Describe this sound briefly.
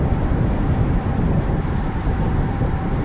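Steady wind rush on the microphone of a bicycle riding at speed, with road noise underneath and a faint steady whine.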